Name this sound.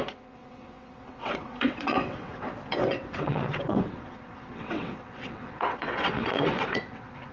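metal tools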